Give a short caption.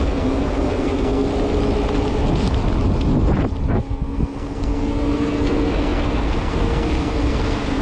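Wind rushing over the microphone of a mountain bike speeding downhill at about 30 km/h, with its tyres hissing and humming on wet asphalt.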